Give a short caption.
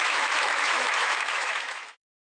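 Large concert-hall audience applauding.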